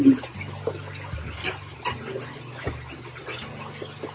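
Water running and splashing in live fish holding tanks, over a low hum that cuts out and comes back several times, with a few faint clicks.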